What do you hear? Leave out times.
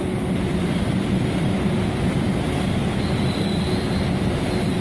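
Steady loud industrial roar of a steel melt shop while an electric arc furnace taps molten steel into a ladle, with a constant low hum and a faint high whistle running through it.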